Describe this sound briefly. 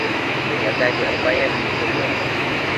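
Muddy floodwater rushing steadily across the valley.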